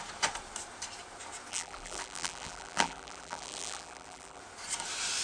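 Plastic prop guard being fitted onto a quick-disconnect mount on a DJI Phantom 2 quadcopter's motor arm: a few sharp plastic clicks, the loudest about two and a half seconds in, and quiet handling and rubbing, with a short rub near the end.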